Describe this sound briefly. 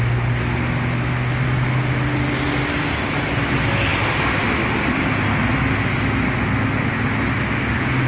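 Steady rumble of motor traffic, with a low engine hum that slowly rises and falls in pitch.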